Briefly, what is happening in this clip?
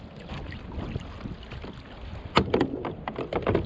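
Wind rumbling on the microphone aboard a small fishing boat.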